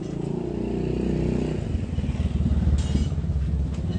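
An engine running, its sound growing deeper and louder after about two seconds, with a sharp click about three seconds in.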